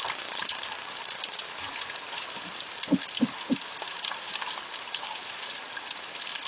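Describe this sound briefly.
Underwater reef ambience heard through a camera housing: a constant crackle of fine, irregular clicks, typical of snapping shrimp, over a steady high-pitched whine.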